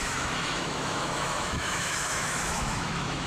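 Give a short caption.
Steady low rumble of a vehicle's engine and tyres on a slushy, snow-covered road, heard from inside the vehicle.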